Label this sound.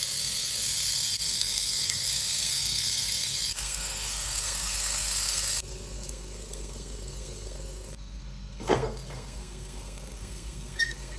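frying pan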